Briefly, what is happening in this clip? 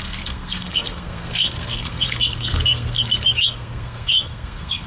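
Small songbirds chirping in short quick series, with splashing and wing flutters as they bathe in a stone birdbath, over a low steady hum.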